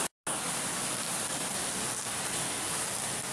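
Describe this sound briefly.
Steady, rain-like hiss of water running and dripping in an underground brick tunnel.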